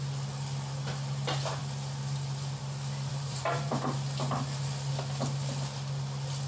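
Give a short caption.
Scattered kitchen clatter: a few separate knocks and clicks of utensils and cookware being handled.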